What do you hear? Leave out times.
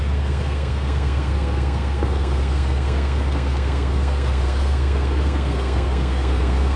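Caterpillar 120 motor grader's diesel engine running steadily with a strong low drone, as its blade spreads and levels gravel aggregate, with the grinding of stones under the blade.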